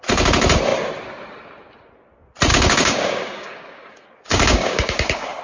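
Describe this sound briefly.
After two single shots, a PKM belt-fed machine gun fires five short bursts of several rapid rounds each, each burst trailing off in a long echo.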